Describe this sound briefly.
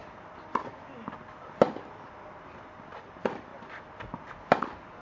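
Tennis rally.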